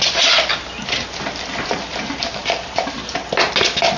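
Light clinks, taps and scrapes of small glass jars and a utensil being handled on a counter, with a cluster of sharp clicks near the end.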